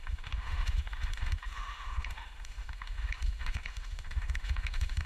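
Wind rumble and irregular knocks and rattles from a camera carried fast along a rough dirt forest trail, with two short high squeaks about one and a half and two and a half seconds in.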